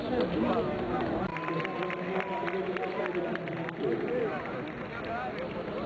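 Indistinct voices and chatter of a small crowd, with a quick run of sharp taps for a couple of seconds from about a second in.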